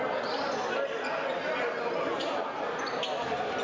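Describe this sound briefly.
Basketball dribbled on a hardwood gym floor over steady crowd chatter in a large gym.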